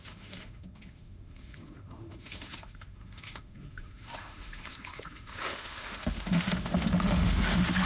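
Water splashing and draining as a bamboo fish trap is lifted from a field channel, then pouring loudly into a plastic container as the trap is emptied, from about five and a half seconds in.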